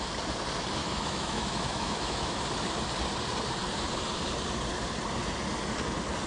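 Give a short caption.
Steady rushing of water over small waterfalls, an even continuous noise with no breaks.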